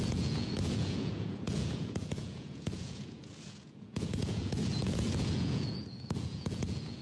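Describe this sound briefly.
Large fireworks display: a dense, continuous volley of bangs and crackling that swells and fades.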